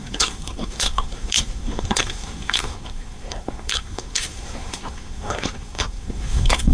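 Close-miked chewing and biting of a curry-dipped flatbread, with irregular sharp crunchy clicks and wet mouth sounds. A low thud comes near the end.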